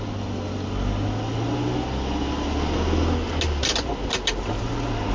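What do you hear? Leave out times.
Steady low engine and road hum inside a moving car's cabin.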